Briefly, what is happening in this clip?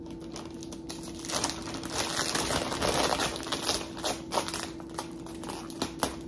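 Crinkly plastic bouquet wrapping rustling and crumpling in repeated bursts as a bunch of roses is unwrapped.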